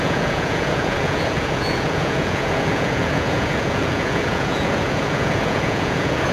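Belt conveyor running: a steady mechanical noise of the belt travelling over its rollers, even throughout.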